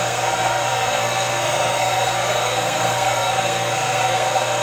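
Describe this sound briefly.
Mini lathe running steadily with a constant motor whine while a cutting tool turns down the outside diameter of a metal bar.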